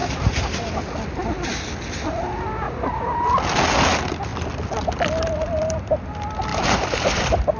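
Brown laying hens clucking and calling as they feed, with one drawn-out call in the middle and short rustling noises about three and a half and six and a half seconds in.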